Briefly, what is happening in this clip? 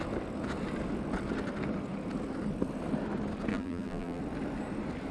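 Felt Decree 3 mountain bike rolling fast down a dry dirt and gravel trail: a steady rumble of the tyres on the loose ground, with frequent small clicks and rattles from the bike over the rough surface.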